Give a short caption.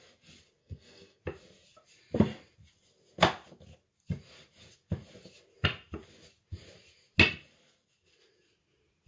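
Wooden rolling pin rolling out a sheet of semolina dough on a floured wooden countertop: irregular knocks and thuds as the pin and dough hit the board, with quieter rubbing between them.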